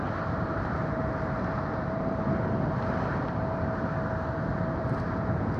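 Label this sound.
engine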